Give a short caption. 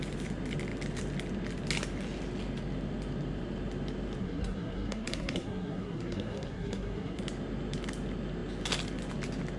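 Foil wrapper of a Magic: The Gathering booster pack being torn open and handled, giving a few sharp crinkling crackles spread out over a steady background hum.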